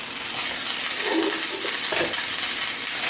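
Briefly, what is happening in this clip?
Red snapper fillet sizzling steadily as it sears in oil in a cast-iron skillet, with a few light knocks from a spatula in the pan.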